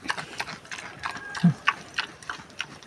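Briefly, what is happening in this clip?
Pig eating vegetable scraps from a metal bucket: steady, irregular chomping and smacking with many short crunching clicks.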